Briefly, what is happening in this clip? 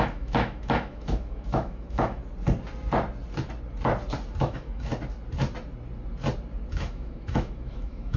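Kitchen knife chopping vegetables on a cutting board.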